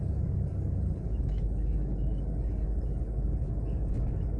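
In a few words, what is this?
bus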